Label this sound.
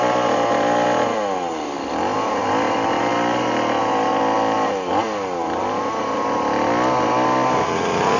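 chainsaw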